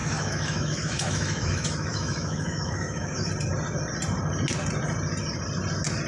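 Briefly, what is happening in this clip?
Sharp metallic clicks and clinks as piston rings and ring tools are handled while fitting rings onto a diesel engine piston.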